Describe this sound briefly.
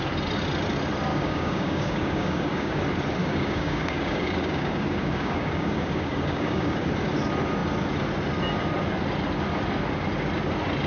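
Heavy diesel construction machinery running steadily in a foundation pit, among it a Caterpillar 950H wheel loader moving dirt. The rumble is dense and even, with a few sharp knocks from metal and rock.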